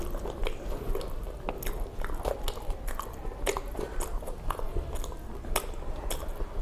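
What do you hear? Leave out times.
Close-miked mouth eating pav bhaji (soft bread rolls with mashed vegetable curry).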